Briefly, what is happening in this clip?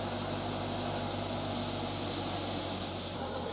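Tractor-driven wheat thresher running at full speed together with the tractor's engine: a loud, continuous mechanical drone with steady hum tones and a hiss of rushing air and chaff.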